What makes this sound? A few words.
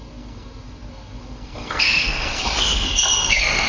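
table tennis rally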